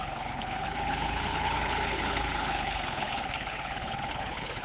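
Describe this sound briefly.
Mahindra 475 tractor's diesel engine running under load as it drags a cultivator through deep paddy mud, its pitch rising and falling several times with engine speed.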